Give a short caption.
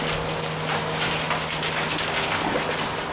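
A young lion's paws thudding and stepping on wooden pallets.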